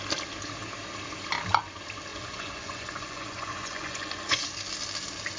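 Green cilantro sauce simmering in a stainless steel pot with a steady hiss, while hake steaks are set into it by hand, giving a few soft knocks and plops, the loudest a little over a second in and another about four seconds in.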